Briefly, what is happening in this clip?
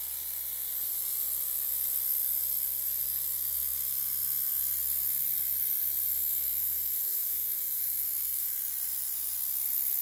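Miniature live-steam traction engine running, its small steam engine giving a fast, even buzz with a steady hiss over it.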